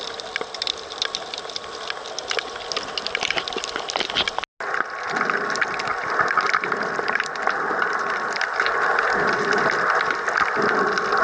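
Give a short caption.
Underwater sound picked up by a submerged camera: a steady, muffled hiss scattered with many small crackles and clicks.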